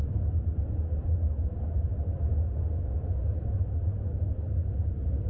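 Metro train running between stations, heard from inside the car: a steady, loud low rumble of wheels and traction with a fainter rushing noise above it.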